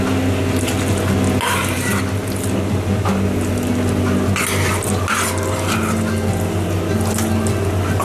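Sugar syrup bubbling softly in a nonstick pan while a spoon stirs and breaks up a lump of khoa in it, with a few sharp taps of the spoon against the pan.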